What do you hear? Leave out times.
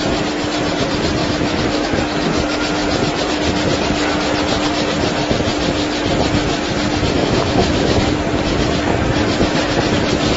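Pen tip scratching on paper in quick back-and-forth strokes as a black stripe is colored in, with a couple of brief pauses.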